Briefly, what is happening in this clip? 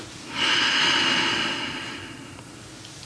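A man's breathing, heard up close: a soft breath.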